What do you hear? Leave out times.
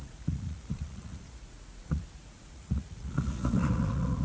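Wind buffeting the microphone: irregular low rumbles and thumps.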